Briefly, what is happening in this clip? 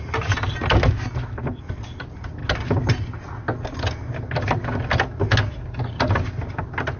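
Scattered clicks, taps and knocks of a gloved hand and tools working wires loose from the terminals of a metal RV automatic transfer switch box, over a steady low hum.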